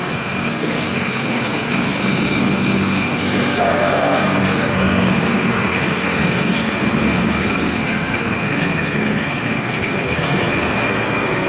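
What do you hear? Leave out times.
Steady rain noise, an even hiss, with a continuous high-pitched whine over it.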